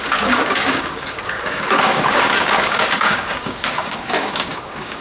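Scattered light clicks, knocks and rustles of a bundle of plastic bottle fish traps bumping together as they are carried down the rocks.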